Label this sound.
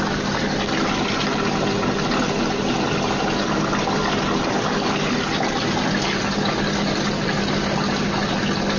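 washing machine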